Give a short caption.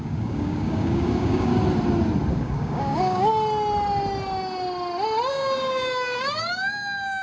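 Fire engine leaving with its siren. The engine revs first.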